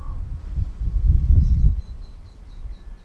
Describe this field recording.
Waiting in front of our hosts' house to get started on the day's tour, overlooking the bay.